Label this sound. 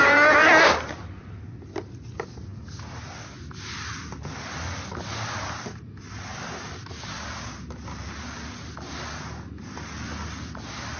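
vacuum cleaner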